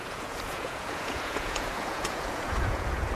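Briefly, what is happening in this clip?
Sea surf washing against the rocks, with wind gusting on the microphone.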